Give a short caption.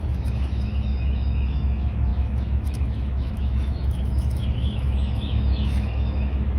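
Steady low outdoor rumble.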